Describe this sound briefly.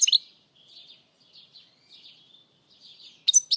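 European goldfinch singing.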